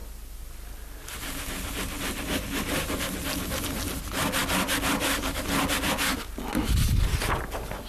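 A baren rubbing over the back of a sheet of paper laid on an inked woodblock in Japanese hand printing. The rubbing starts about a second in and runs in quick strokes of about four a second through the middle. A louder low bump and paper handling come near the end as the printed sheet is lifted off the block.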